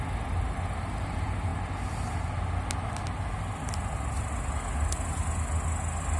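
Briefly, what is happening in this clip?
Steady low rumble of distant road traffic.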